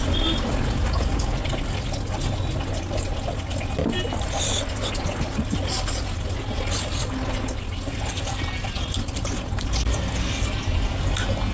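Wet chewing and lip-smacking of a person eating rice by hand, with fingers gathering grains from a banana leaf. Scattered sharp mouth clicks, one louder about three and a half seconds in.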